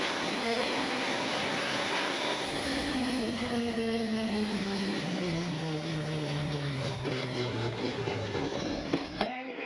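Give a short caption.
Turbocharged Chevrolet Chevette drag car making a pass: the engine's pitch climbs again and again in steps as it shifts up through the gears.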